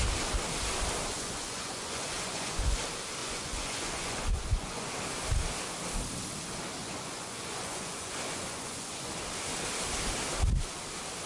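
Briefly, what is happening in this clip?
Strong storm wind near a tornado: a steady rushing hiss.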